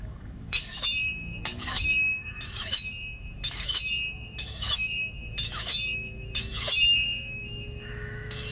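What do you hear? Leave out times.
A chopping blade striking a coconut. Two sharp strikes.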